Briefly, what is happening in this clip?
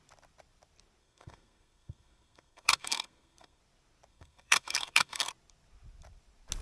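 Nikon D4s DSLR shutter firing in three short bursts of rapid clicks.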